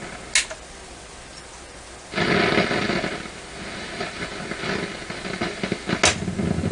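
PYE 39HC valve shortwave receiver putting out noise through its speaker, coming in suddenly about two seconds in and wavering in level. There is a sharp click shortly after the start and another near the end. The noise is a fault the owner suspects lies in the volume control.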